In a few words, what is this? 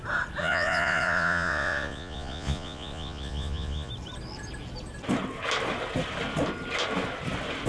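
rooster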